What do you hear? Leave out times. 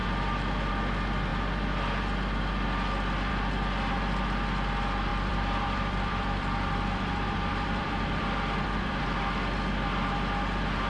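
Kubota compact tractor's diesel engine running at a steady speed while the tractor drives with a big square hay bale raised on its front loader.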